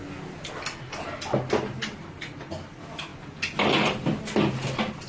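Paper tissue pulled from a holder and handled, rustling, with scattered light clicks and knocks. The loudest rustle comes about four seconds in.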